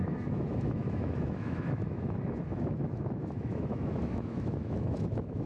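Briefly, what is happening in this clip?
Wind rushing over the microphone of a moving motorcycle, with the motorcycle's engine running underneath and shifting in pitch now and then.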